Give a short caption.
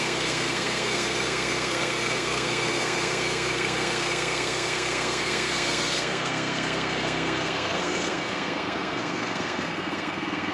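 Woodland Mills portable band sawmill's gas engine running hard while the band blade saws lengthwise through a log.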